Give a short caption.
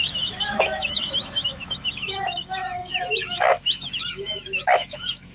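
A brood of chicks peeping continuously in quick, high chirps as they feed, with a hen giving about four louder, lower clucks.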